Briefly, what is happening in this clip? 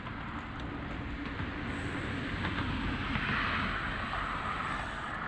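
Steady rush of wind on the microphone of a moving bicycle.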